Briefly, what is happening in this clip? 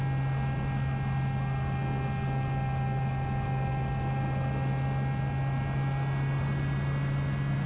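E-flite Opterra flying wing's electric motor and pusher propeller running at steady throttle: a loud, even drone that holds one pitch throughout.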